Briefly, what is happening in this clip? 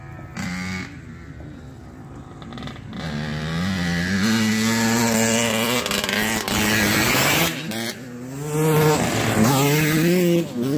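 Off-road dirt bikes and a quad bike passing on a dirt track, engines revving up and down through the gears.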